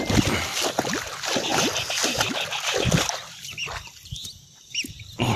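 Splashing and sloshing in shallow swamp water, with short low animal calls over it; it grows quieter about three seconds in, leaving a few brief high chirps.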